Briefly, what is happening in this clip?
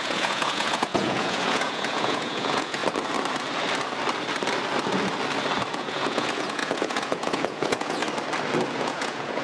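Fireworks and firecrackers going off all over a city at once: countless bangs and crackles overlapping into one unbroken din with no pause.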